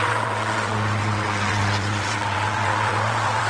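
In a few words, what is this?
car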